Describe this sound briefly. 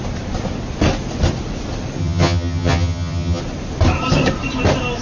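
Inflated rubber balloon being batted back and forth by a child's hands and a cat's paws: about seven light taps at uneven spacing.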